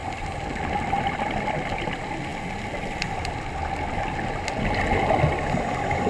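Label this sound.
scuba bubbles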